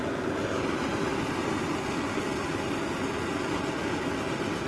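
Pressure burner of a brass Radius 20 pocket camping stove running, a steady, even rushing noise of the lit blue flame.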